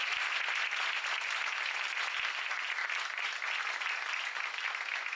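Audience applauding: a dense, steady round of clapping from a room full of people.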